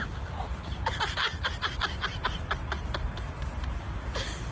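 A person laughing in a quick run of short, sharp bursts, thickest about one to three seconds in.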